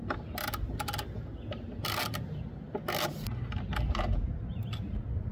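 Hand ratchet with an 8 mm socket on a short extension clicking in short, irregular runs as a small bolt is worked loose.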